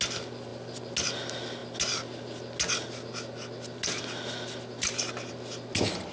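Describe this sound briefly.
Hand flaking of a milling machine's ground ways.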